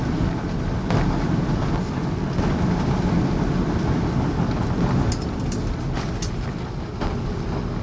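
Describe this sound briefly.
Airliner cabin noise during the landing rollout: a steady low rumble from the wheels rolling on the runway and the engines, with occasional knocks and rattles.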